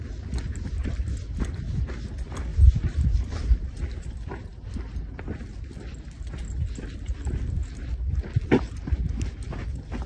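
Footsteps on a snow-patched dirt trail: uneven soft crunches, with a louder step about three seconds in and another near the end, over a low rumble.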